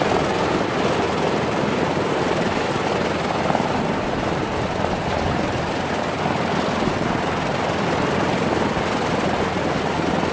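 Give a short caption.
Lockheed P-38F Lightning's liquid-cooled Allison V-1710 V-12 engines running steadily on the ground, propellers turning.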